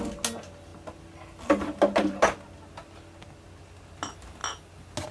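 Knocks and clinks of hard objects being handled, a few with a short ringing tone. They come in a cluster at the start and another around one and a half seconds in, with a few lighter clicks near the end.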